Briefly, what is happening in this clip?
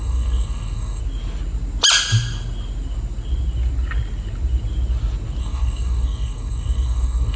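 A rain frog squeaking.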